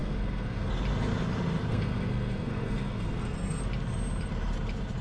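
Semi truck's diesel engine running steadily at low speed as the truck turns, heard from inside the cab as a low rumble. A single sharp click sounds about five seconds in.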